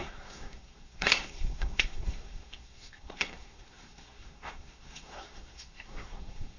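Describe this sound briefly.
Hands opening a small product box and handling its packaging: irregular clicks, scrapes and short rustles of cardboard and foam, with a few sharper snaps.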